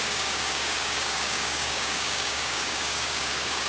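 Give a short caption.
Heavy rain falling steadily on a lawn, garden soil and leafy trees, a constant even hiss of rain.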